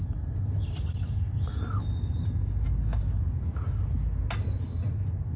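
Birds chirping over a steady low outdoor rumble, with one sharp click about four and a half seconds in as the stainless steel manifold tube is worked onto the cylinder valves by hand.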